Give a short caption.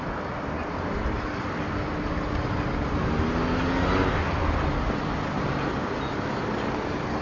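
City street traffic: cars passing.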